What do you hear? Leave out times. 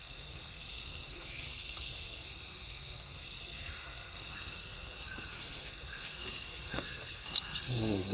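Steady high-pitched drone of insects, several constant tones held throughout.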